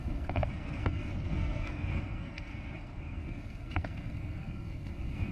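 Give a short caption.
Mountain bike descending a dirt downhill trail: a steady rush of wind and tyre noise, broken by sharp clattering knocks from the bike jolting over bumps, several times.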